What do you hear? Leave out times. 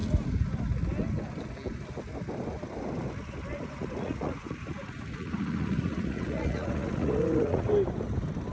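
Small mini bike engines running, with people talking.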